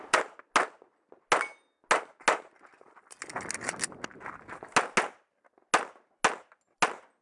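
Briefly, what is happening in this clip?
Pistol shots fired in quick pairs on a competition stage run, about twenty cracks in all. Short pauses fall between groups, filled with the noise of the shooter moving between positions.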